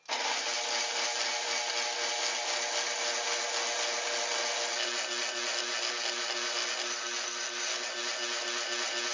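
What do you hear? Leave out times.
Bench grinder running steadily while the carbide teeth of a Graff Speedcutter are ground flat against its wheel.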